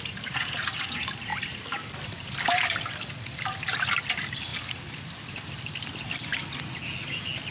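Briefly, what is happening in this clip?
Water splashing and dripping in a clay pot as hands grab fish in it and lift them out.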